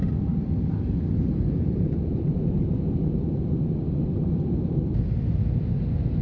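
Jet airliner cabin noise in cruise flight: a steady low rumble of engine and airflow noise heard from a passenger seat.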